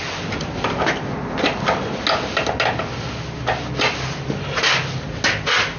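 Irregular metallic clinks and knocks of hand tools and engine parts being handled, a dozen or so sharp taps, the loudest two near the end.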